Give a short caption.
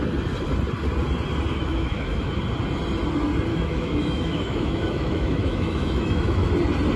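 Freight train of enclosed autorack cars rolling past: a steady rumble of steel wheels on rail.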